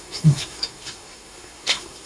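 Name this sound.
eating noises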